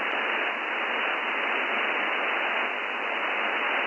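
Audio from a FUNcube Dongle Pro Plus software-defined radio receiving upper sideband on the 17-metre amateur band: a steady, thin-sounding hiss of band noise, trimmed at the top and bottom by the receiver's narrow voice filter.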